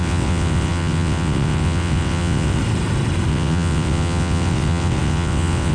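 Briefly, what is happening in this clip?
Many motorcycle engines idling together in a stopped column, a steady low rumble.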